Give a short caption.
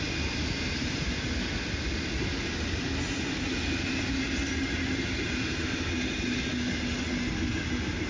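A train running along the track.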